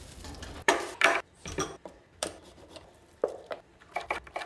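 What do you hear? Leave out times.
A run of cooking sounds: knocks and clinks of utensils and stirring in a saucepan.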